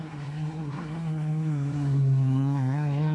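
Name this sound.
rally car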